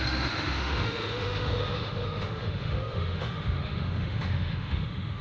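Wind rushing and buffeting over a camera microphone in an open glider cockpit: a steady rush with an uneven low rumble, a faint high whine and a few light clicks.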